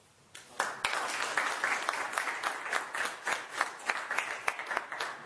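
A small audience applauding: many people clapping at once. It starts about half a second in and stops just before the end.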